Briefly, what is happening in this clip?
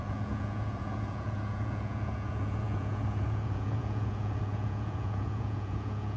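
Caterpillar D6R XL bulldozer's diesel engine running with a steady low drone as the dozer works soil with its blade.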